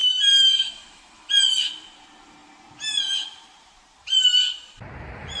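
A bird calling four times in an even series, each call short and loud, with a fifth call starting near the end.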